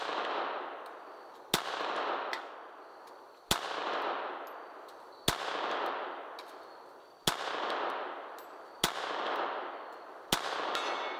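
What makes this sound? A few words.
pistol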